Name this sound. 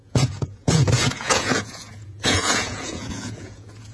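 frost scraping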